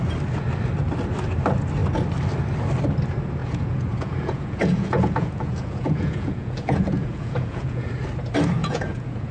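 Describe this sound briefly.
Loose metal clinks, scrapes and a few sharper knocks as a gloved hand works a broken, rusted shock bolt out of a truck's shock mount inside the coil spring.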